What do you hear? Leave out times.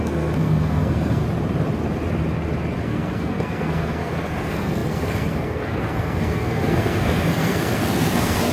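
Riverine command boat's engines running at speed with a steady hum, over rushing water and spray, with wind buffeting the microphone.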